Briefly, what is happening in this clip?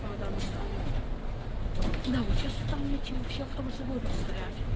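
Inside a Solaris Urbino IV 18 articulated city bus on the move: a steady low rumble of the bus running along the street.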